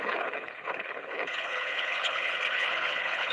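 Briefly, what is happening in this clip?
Komatsu bulldozer working.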